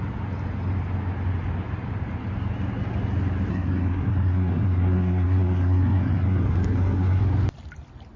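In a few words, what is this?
motor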